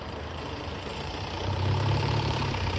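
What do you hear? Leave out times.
Street traffic.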